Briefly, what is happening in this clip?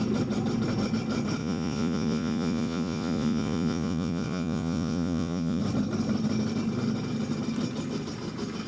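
2007 Honda AquaTrax F-12X personal watercraft's turbocharged four-stroke engine running at idle with a lope in its exhaust.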